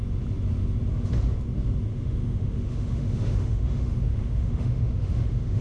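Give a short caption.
Steady low rumble and hum of a passenger train running, heard inside the coach as it pulls out of the station, with occasional faint clicks from the wheels over rail joints and points.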